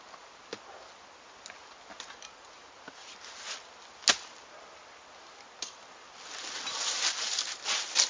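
Sparse light clicks and one sharp snap about halfway through, then steady rustling and crackling from about six and a half seconds in.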